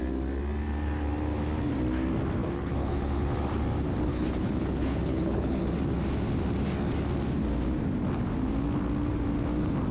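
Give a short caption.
Quad bike (ATV) engine under way across rough ground.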